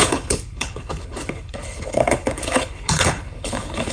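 Scissors cutting the packing tape on a cardboard shipping box: irregular snips, clicks and scrapes of the blades against cardboard, with cardboard rubbing under the hands.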